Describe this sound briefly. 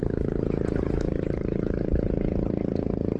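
Boat engine running steadily, a low even hum that holds one pitch throughout.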